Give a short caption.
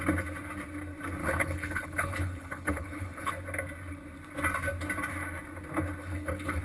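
A fishing vessel's engine running with a steady low hum, under a shifting wash of wind and sea noise and a few sharp knocks.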